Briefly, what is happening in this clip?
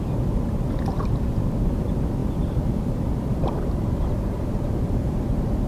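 Steady low rumble of wind on the microphone, with a few faint short splashes as a hooked fish struggles at the water's surface.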